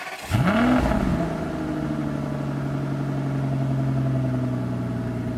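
2005 Aston Martin DB9's V12 engine being started: the starter cranks for about half a second, the engine catches and flares up in revs, then settles into a steady fast idle.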